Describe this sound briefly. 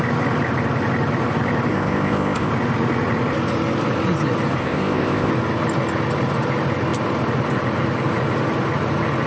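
Steady engine rumble and cabin noise inside a military Humvee, with indistinct voices under it.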